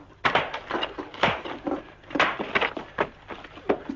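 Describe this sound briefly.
Scuffle in a fight: a dense, irregular run of knocks, thuds and clatter as bodies and objects crash about.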